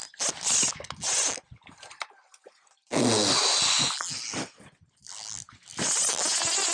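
Fly reel's drag buzzing as a hooked trout runs and strips line off it, down to the backing: a few short bursts, then two longer runs of a few seconds each.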